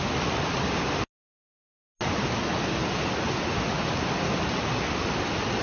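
Heavy rain falling as a steady, even hiss. The sound drops out to complete silence for about a second, about a second in, then resumes unchanged.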